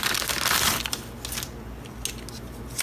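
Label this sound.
plastic bag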